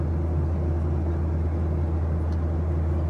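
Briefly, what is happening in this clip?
Steady low drone of a Boeing 737-800 airliner's cabin and engines.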